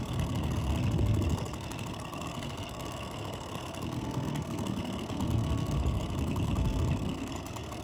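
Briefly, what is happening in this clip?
Suffolk Pony two-stroke stationary engine running on its own, brought back to life with a points and carburettor clean after years unused.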